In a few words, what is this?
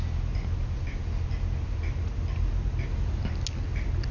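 handling noise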